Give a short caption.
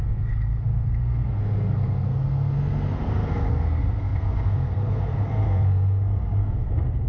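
Ford L-9000 fire truck driving slowly, its engine and road noise making a steady low rumble.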